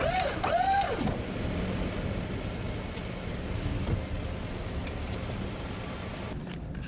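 Snowplow's electric hydraulic pump motor whining for about a second as the blade is worked, its pitch rising then dropping. The truck's engine idles steadily underneath, with a single sharp click about three and a half seconds in.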